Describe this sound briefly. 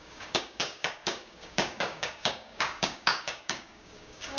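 Tap shoes striking a wooden board in an uneven rhythm.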